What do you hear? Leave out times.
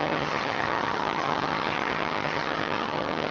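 Steam locomotive hauling a train at speed, heard from the moving train: a steady rushing noise of exhaust, wheels on the rails and wind, unchanging throughout.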